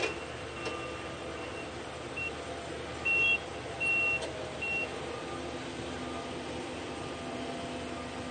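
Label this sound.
backup alarm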